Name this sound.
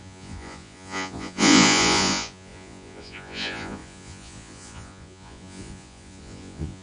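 breath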